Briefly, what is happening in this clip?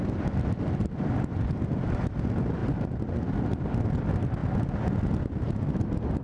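Steady wind rushing over the microphone of a camera on a moving motorcycle, with engine and road noise underneath.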